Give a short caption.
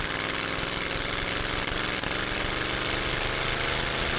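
Land-speed racer's engine accelerating hard at full throttle.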